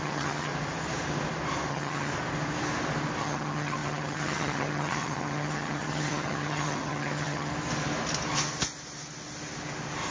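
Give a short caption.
Automatic fence mesh panel welding machine, a pneumatic electric resistance welder, running: a continuous mechanical din with a low hum that pulses at a regular rhythm.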